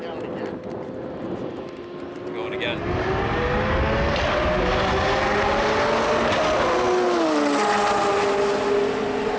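Two street cars, one a green McLaren 720S, accelerating hard side by side in a roll race. Their engine notes climb in pitch and grow louder from about three seconds in, then drop in pitch around seven seconds in as the cars pass by and pull away.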